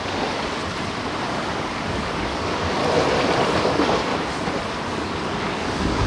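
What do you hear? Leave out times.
Sea surf washing against a rocky shore.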